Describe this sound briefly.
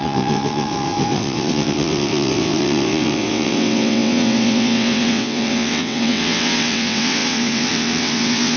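Light pro stock pulling tractor's turbocharged diesel engine running flat out under load, with a loud, steady engine note and a high turbo whistle.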